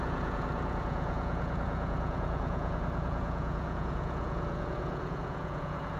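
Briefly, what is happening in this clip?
Air compressor converted from a Star 200 truck engine, driven from a tractor's power take-off, running steadily while it pumps air into the receiver tank.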